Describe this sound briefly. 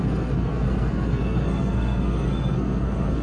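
R142 subway car running on elevated track, heard from inside the car: a steady, even rumble of wheels on rails.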